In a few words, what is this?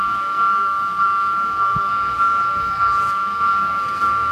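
crossing bell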